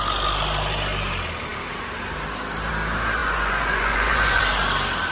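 Motor vehicles passing on a road, engine hum and tyre noise rising and fading twice, a couple of seconds apart.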